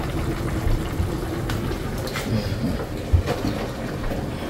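Pot of pork quietly simmering on the stove, with a few light clicks and taps.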